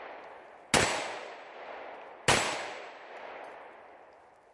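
Two gunshots about a second and a half apart, each fading away slowly after the crack.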